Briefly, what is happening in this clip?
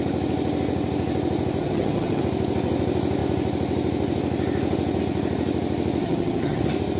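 A small engine running steadily at a constant speed, an even drone with no change in pitch.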